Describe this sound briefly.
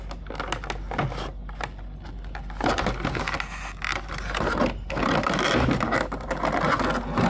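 A Funko Pop vinyl figure being unpacked by hand: its cardboard box handled and opened, and its clear plastic packaging crinkling, with sharp clicks and taps. The handling comes in bursts with quiet gaps between.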